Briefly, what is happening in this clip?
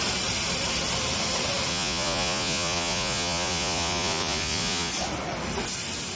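TRUMPF laser cutting machine cutting sheet metal: a loud, steady hiss of the cutting head's gas jet. It drops out briefly a few times.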